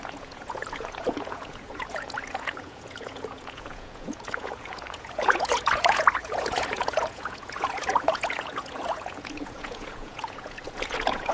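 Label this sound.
lake waves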